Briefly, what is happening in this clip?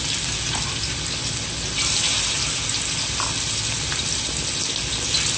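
Masala-marinated taad fish pieces sizzling as they shallow-fry in hot oil in an iron tawa, with a few short clicks. The sizzle grows louder as more pieces go into the pan.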